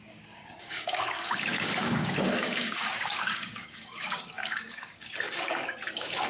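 Hands swishing and rubbing leafy greens in water in a metal basin: irregular splashing and sloshing that starts about half a second in and stops abruptly near the end.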